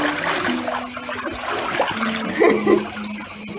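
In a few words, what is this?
water splashing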